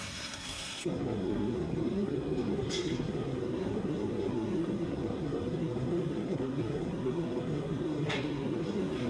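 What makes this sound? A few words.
forge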